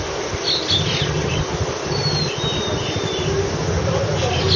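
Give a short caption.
Steady high insect drone.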